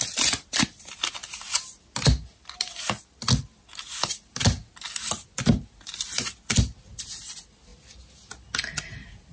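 Tarot cards being dealt from the deck and slapped down onto a table one at a time: quick light clicks at first, then a sharp slap about once a second through the middle, fading to a few faint taps near the end.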